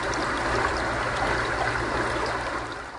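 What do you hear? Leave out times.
A small, shallow river running past, a steady faint rush of flowing water.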